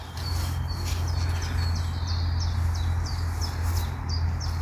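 A small songbird singing a run of short, quickly repeated high chirps over a steady low rumble of outdoor background noise.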